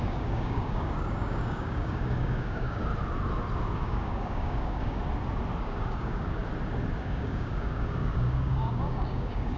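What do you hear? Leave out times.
A siren wailing.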